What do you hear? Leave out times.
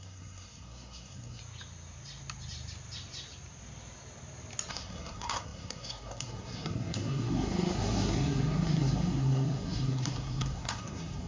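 Small clicks and taps from hands working a TV power-supply circuit board and soldering tools, over a low steady hum.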